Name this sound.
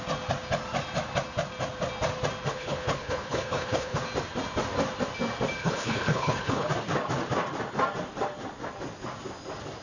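steam locomotive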